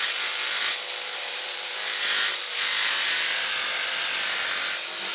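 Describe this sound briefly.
A corded jigsaw cutting a circle out of a thin metal sheet, running steadily.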